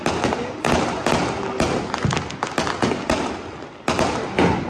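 Firecrackers bursting: about a dozen sharp bangs at uneven intervals, some louder than others, with a continuous haze of crackling between them.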